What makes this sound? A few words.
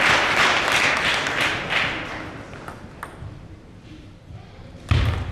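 table tennis ball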